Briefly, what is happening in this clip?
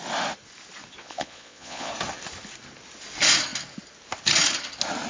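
A trapped feral pig moving about in a wire-mesh cage trap, making short noisy sounds at irregular intervals.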